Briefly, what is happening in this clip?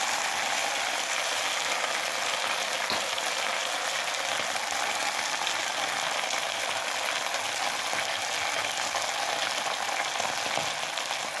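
Beef and macaroni sizzling steadily as they are stir-fried in a pan.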